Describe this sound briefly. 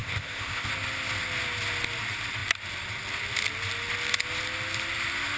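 Snowmobile engine running at speed, its pitch rising and falling as the throttle is opened and eased off several times, with a steady rushing noise underneath.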